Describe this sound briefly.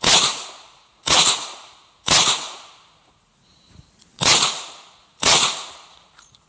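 Six shots from a .38 Special Chiappa Rhino revolver.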